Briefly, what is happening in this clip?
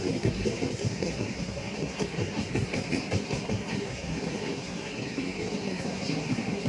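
Passenger express coaches of the Raipur–Secunderabad Superfast Express rolling past, with a steady rumble of wheels on rails and a rapid, continuous clatter.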